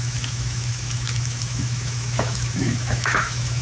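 Saltine-crumbed pork schnitzel frying in margarine in a skillet: a steady, quiet sizzle with scattered small crackles over a low hum.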